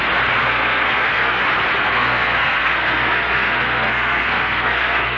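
Studio audience applauding, a steady wash of clapping heard through an old radio recording with a low hum beneath it. The applause gives way just as a man begins speaking.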